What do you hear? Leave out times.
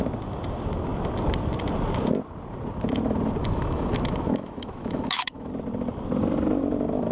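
Enduro motorcycle engine heard from on board while riding a dirt track, revving up and easing off again and again, its pitch rising and falling with throttle and gear changes and dropping briefly several times.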